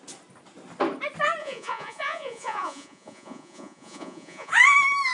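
A child's high voice calling out in a rising and falling singsong, with light knocks and steps between, then a loud high-pitched cry held for nearly a second near the end.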